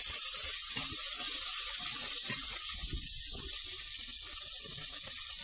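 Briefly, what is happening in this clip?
Sliced onions sizzling in hot oil in an enamelled pot: a steady high hiss with small crackles, and light scrapes of a wooden spoon stirring them.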